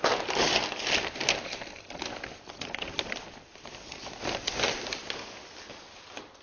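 A bag crinkling and rustling as it is handled, a dense crackle that starts about half a second in and dies away near the end.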